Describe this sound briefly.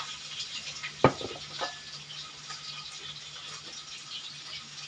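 Metal pots, lids and a spatula clattering, with a few sharp knocks.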